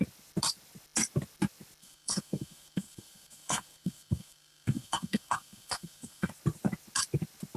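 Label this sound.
clicks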